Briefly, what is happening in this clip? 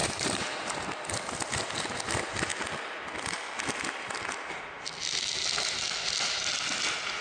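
Plastic candy packaging crinkling and crackling in many quick clicks as it is handled and peeled off.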